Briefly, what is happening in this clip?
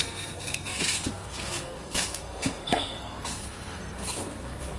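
A long machete-type blade chopping down the side of a standing log, splitting off thin wooden slats: a run of sharp, irregular chops and cracks of wood.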